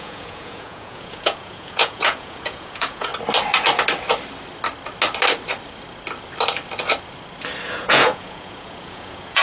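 Metal battery-terminal hardware and cable lugs clicking and clinking as cables are fitted onto the posts of a deep-cycle battery bank: scattered sharp clicks, a louder knock about seven and a half seconds in, and a cluster of louder clinks near the end.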